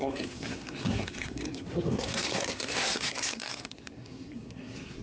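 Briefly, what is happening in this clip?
Paper fast-food wrappers crinkling and rustling as a chalupa is unwrapped and handled, in two bouts.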